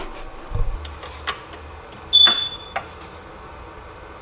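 Hand tools on an engine: a few separate metallic clicks and knocks from a ratchet wrench being worked. There is a dull knock about half a second in, and the loudest click comes about two seconds in with a short ringing note.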